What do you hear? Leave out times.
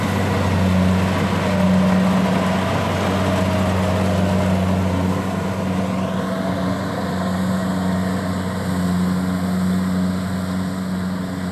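Small rice combine harvester running steadily as it cuts and threshes, a continuous low engine drone with a strong low hum.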